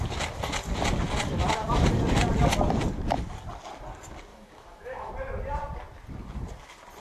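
Quick footsteps on a gritty concrete floor, about three a second, easing off about halfway through. Faint voices are heard in the distance.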